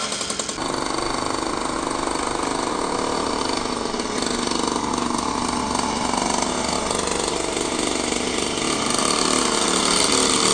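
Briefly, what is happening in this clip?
A child's petrol mini dirt bike's small two-stroke engine running.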